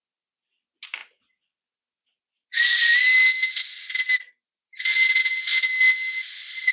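A hand-made, still unfired clay whistle tube, the mouthpiece of a water whistle with no water chamber yet, blown twice to test it: two breathy whistles of about two seconds each, each at one steady high pitch with a lot of air noise. A short faint puff of breath comes about half a second in.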